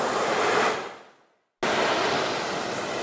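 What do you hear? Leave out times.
Ocean surf: waves breaking and rushing onto the shore.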